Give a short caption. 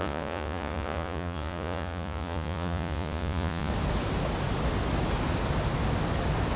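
Wind and heavy rain of a coastal storm.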